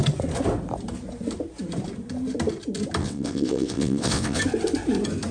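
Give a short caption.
Homing pigeon cock cooing at a hen just put in with him for pairing.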